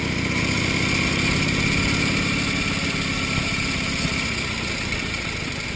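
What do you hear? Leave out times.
A 1931 Indian 101 Scout's V-twin flathead engine pulling at low town speed. Its note rises and eases off several times as the throttle is opened and closed.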